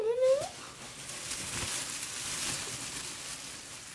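A drawn-out, wavering vocal "and then" trails off under a second in, then a plastic shopping bag rustles and crinkles as it is rummaged through and lifted.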